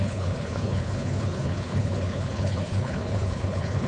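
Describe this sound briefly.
A steady low mechanical hum, with faint scrapes of a wooden spatula mixing egg in a frying pan.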